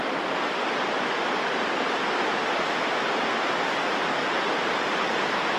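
Rapids of the Chilliwack River rushing: a steady, even wash of white water.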